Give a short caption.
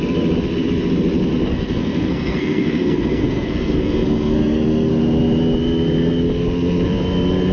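Several Simson two-stroke moped engines running together, their pitches rising as they accelerate.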